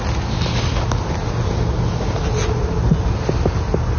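Steady high-pitched insect drone over a low background hum, with a quick run of faint short ticks about three seconds in.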